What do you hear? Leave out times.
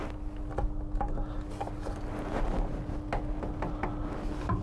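Scattered light clicks and taps of a screwdriver and plastic hose fittings being handled while fitting a bilge pump's outlet hose and clamp, over a steady hum.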